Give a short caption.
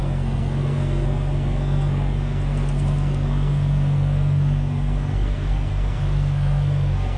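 Semi truck's diesel engine running steadily at low revs, heard from inside the cab.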